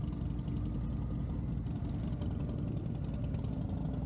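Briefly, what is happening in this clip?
Motorcycle engines running as the bikes ride off, with the nearest bike giving a loud, steady low rumble.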